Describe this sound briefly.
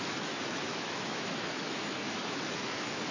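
Waterfall: a steady, unchanging rush of falling water, fullest in its deep lower part.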